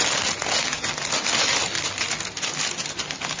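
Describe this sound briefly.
Plastic packaging crinkling and rustling as a courier mailer bag and the clear plastic bag inside it are handled and pulled open, with irregular crackles throughout.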